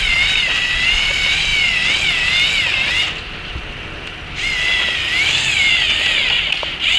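Electric motors of a Lego Technic halftrack whining as it drives over dirt, the pitch wavering up and down with the load. The motors stop for about a second and a half around three seconds in, then run again. There is a sharp click near the end.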